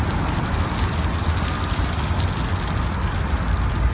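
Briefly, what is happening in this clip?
Lawn water sprinkler spraying, its water pattering steadily on the ground like rain, over a steady low rumble.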